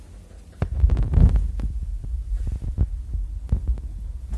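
Insubria-Atlas traction elevator car setting off with a thump about a second in, then a low rumble of travel with scattered knocks and clicks.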